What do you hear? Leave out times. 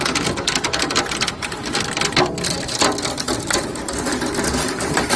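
Large, dense hail pelting down in a rapid, continuous clatter of many stones striking cars, roofs and ground.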